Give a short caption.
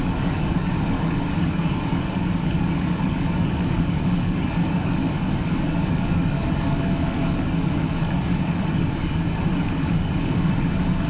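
Steady cabin noise of a Boeing 777-200ER airliner on final approach: an even, low rumble of engines and airflow heard from inside the cabin, with faint tones that come and go a few times.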